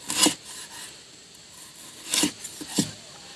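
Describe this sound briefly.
Knife slicing through raw pork on a wooden chopping board.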